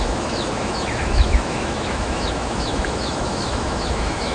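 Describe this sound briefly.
Outdoor pond-side ambience.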